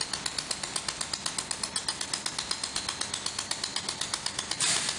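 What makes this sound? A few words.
laser welder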